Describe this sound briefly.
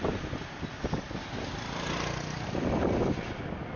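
Street traffic and wind rushing over the microphone while riding pillion on a moving motorbike taxi.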